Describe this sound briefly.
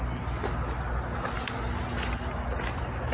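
A steady low hum with a few sharp clicks and knocks scattered through it, and faint high chirps like birds.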